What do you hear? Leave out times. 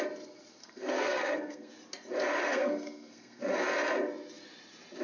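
Single-point threading tool cutting an internal thread in a brass cap on a lathe turned by hand, a rasping scrape with each stroke.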